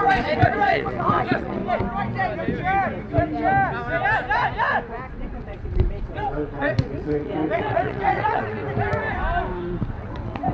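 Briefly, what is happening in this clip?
Unintelligible voices of players and people on the sidelines shouting and calling out across a soccer field, with general chatter.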